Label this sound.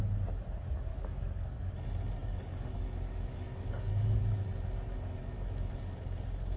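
vehicle engine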